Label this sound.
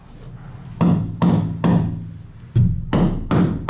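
hammer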